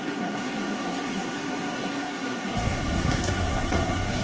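Steady electrical hum of a running Macintosh SE setup, several fixed tones over a low hiss. A few light clicks come in the last second and a half, the one about four seconds in the loudest, as SuperPaint is launched.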